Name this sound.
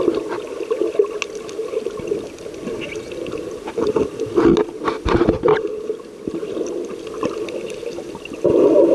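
water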